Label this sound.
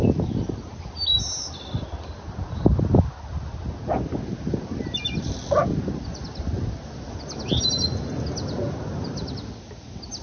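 bird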